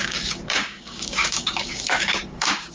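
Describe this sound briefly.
Trading cards in clear plastic sleeves and top loaders being handled and sorted: irregular crinkles, rustles and small plastic clicks throughout.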